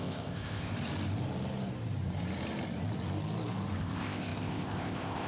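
Several demolition derby cars' engines revving, their pitch climbing and falling as the drivers push into each other.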